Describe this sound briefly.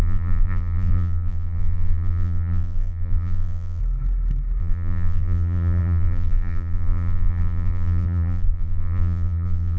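2013 Honda Foreman ATV's single-cylinder four-stroke engine running steadily under way, picked up by a camera mounted on the front rack.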